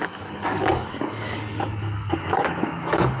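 Plastic air box and intake duct of a 2014 GMC Sierra 1500 being unclipped and lifted off the engine: a few sharp plastic clicks and knocks over a faint low hum.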